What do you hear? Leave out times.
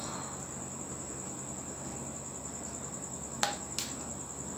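Metal clicks from a tool worked down inside a motorcycle front fork tube.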